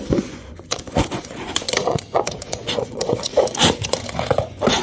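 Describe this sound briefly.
Scissors cutting and sawing through packing tape and cardboard on a small shipping box, with the cardboard tearing and scraping: a busy run of irregular snips, rasps and rips.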